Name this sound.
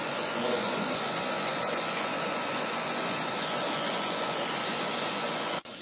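gas torch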